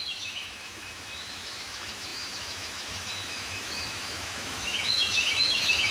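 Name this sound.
bird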